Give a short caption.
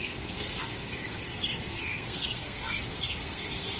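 Savanna bush ambience: a steady, high insect drone.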